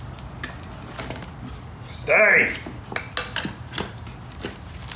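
Metal tire spoons clinking and knocking against a spoked motorcycle rim while the last section of a knobby rear tire's bead is forced onto the rim by hand. There are scattered sharp clicks, and a loud knock right at the end.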